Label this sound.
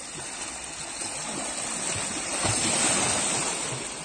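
sea waves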